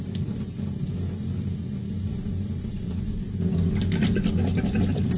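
Steady low rumble of tap water running into a utility sink as a furnace condensate trap is rinsed out. About three and a half to five seconds in come a run of clicks and splashes as the plastic trap is handled under the water.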